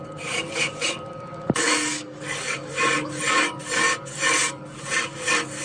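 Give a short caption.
Cloth-wrapped pad pressed against a large log spinning on a wood lathe: a rasping rub that pulses rapidly, over a steady hum.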